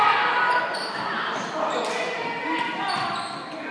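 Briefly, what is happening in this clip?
Basketball game in a large, echoing gym: a ball bouncing on the hardwood floor, with short sharp knocks among indistinct voices of players and spectators.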